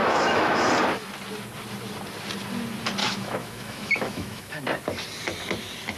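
Loud railway platform noise beside a train, cut off abruptly about half a second in. Then quiet room tone with short scratches and squeaks of a marker pen writing on a whiteboard.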